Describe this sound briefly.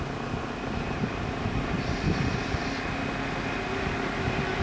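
Level-crossing warning bells ringing steadily over the low running of a train stopped close to the crossing.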